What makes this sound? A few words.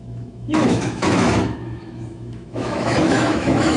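baking dishes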